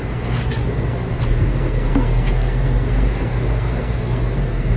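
Steady low hum of city street traffic, with a few short, sharp clicks in the first half.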